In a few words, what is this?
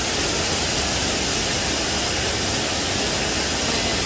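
stream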